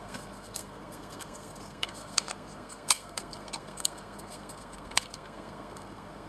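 Handling of a 1/6-scale action figure and its packaging: a scattered run of about ten short, sharp clicks and snips, bunched in the middle, the loudest a little past two and a half seconds in, over a faint steady hiss.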